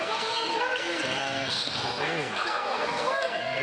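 A basketball being dribbled on a gym's hardwood court under many overlapping voices shouting from the crowd and players, echoing in the hall.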